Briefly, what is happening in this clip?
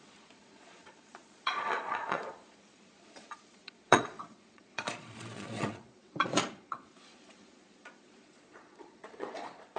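Glass food-storage bowls being handled, nested and set down on a kitchen cabinet shelf: several sharp clinks and knocks, with short stretches of scraping and rattling between them.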